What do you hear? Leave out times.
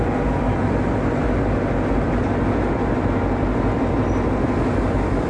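Two-stroke EMD diesel engines of CIÉ 141 class locomotives B141 and B142, running steadily at low power.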